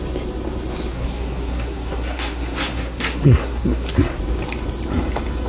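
A mouthful of pot roast being chewed, with faint mouth clicks. About three seconds in comes one short, loud vocal sound that falls in pitch, then two fainter ones.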